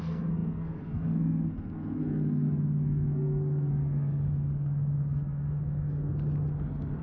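An engine running steadily with a low hum that steps down slightly in pitch about one and a half seconds in.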